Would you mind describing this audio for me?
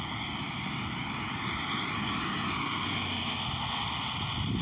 Sound effects > Vehicles
car passing 2
Sound of a car passing by in wet, cool weather, with winter tires on the car. Recorded using a mobile phone microphone, Motorola Moto G73. Recording location: Hervanta, Finland. Recorded for a project assignment in a sound processing course.
vehicle, drive